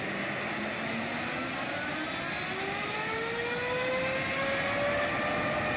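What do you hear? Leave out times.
Jet engine spooling up.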